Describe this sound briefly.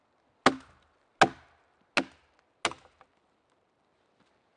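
Axe chopping into a felled tree trunk.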